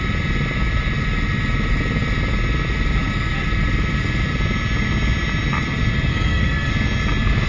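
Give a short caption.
Helicopter turbine engine and main rotor running, heard from inside the open cabin.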